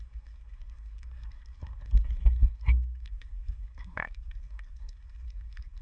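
Muffled underwater sound picked up through a camera's waterproof housing: a low rumble of moving water with knocks and bumps, the loudest just before the middle. About four seconds in comes a short rising squeak.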